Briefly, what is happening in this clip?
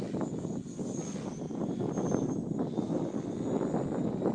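Align T-Rex 550 electric RC helicopter flying overhead: a continuous rotor rush with a thin high whine that wavers up and down in pitch.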